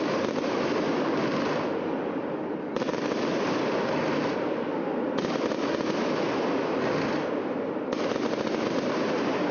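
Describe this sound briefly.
Professional fireworks display: a loud, unbroken barrage of shell bursts and crackling, one sharp report after another with no pause.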